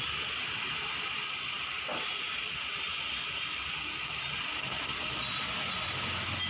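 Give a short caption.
Ford Endeavour's diesel engine idling steadily during an engine carbon-cleaning treatment, with the cleaning machine's hose feeding into the air intake, and a few short knocks.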